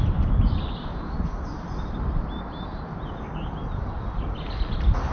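Small birds chirping in short, scattered calls, over a low rumble of handling or wind on the microphone. About four and a half seconds in, a louder rustling hiss sets in.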